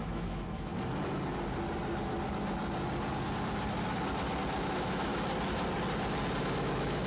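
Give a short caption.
Classic car's engine idling loudly as the car creeps past at walking pace. Its low, steady exhaust note wavers a few times.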